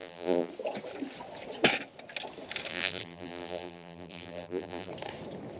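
Rustling and handling noise close to the microphone as fishing tackle is handled, in uneven bursts, with one sharp click about one and a half seconds in.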